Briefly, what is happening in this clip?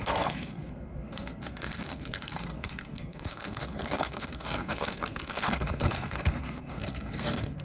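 A 2009 Upper Deck Goudey baseball card pack's wrapper being torn open and crinkled by hand.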